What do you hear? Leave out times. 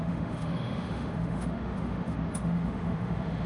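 A steady low hum with a few short, light clicks.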